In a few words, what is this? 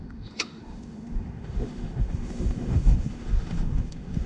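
wind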